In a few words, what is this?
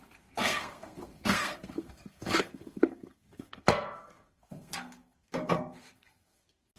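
feed mixing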